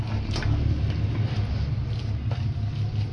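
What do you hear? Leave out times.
Hand potato masher working boiled potatoes in a steel bowl: soft squashing with a few sharp clicks of metal against metal, about three in all. A steady low hum sits underneath.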